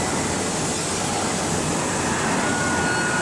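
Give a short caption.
Steady machine-shop noise from a robotic sheet-metal sorting cell: a continuous loud hiss of running machinery, with faint whines that rise and fall now and then and two brief high whistles.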